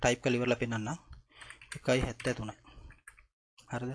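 Typing on a computer keyboard, a run of quick key clicks, entering values into a spreadsheet, after a few spoken words at the start.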